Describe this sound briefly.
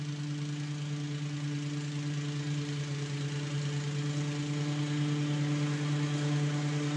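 Honda 270cc (8.5 hp) single-cylinder engine on a walk-behind lawn mower running at steady speed while mowing grass.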